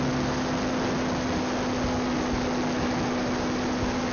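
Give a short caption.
An RC powered sailplane's nose motor and propeller running under power, heard on board with wind rush.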